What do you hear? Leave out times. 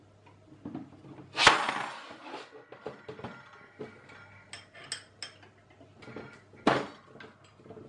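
Steel clamp halves and a hex key clinking and knocking against each other and a metal bench as a bolted two-part steel clamp is unbolted and taken apart. The sharp metal knocks are scattered and irregular.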